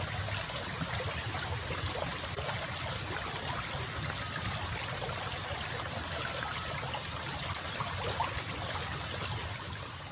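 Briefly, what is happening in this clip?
Water flowing and trickling steadily along a small irrigation ditch, with a thin steady high-pitched tone over it and a few faint small clicks.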